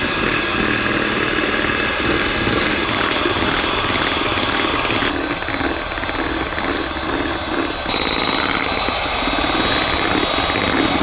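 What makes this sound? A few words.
hand mixer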